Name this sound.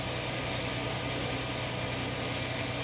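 tractor engine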